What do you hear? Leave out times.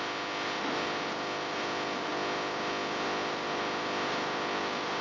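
A faint, steady hum with hiss.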